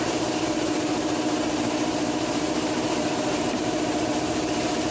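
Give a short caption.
A small engine idling steadily at an even pitch.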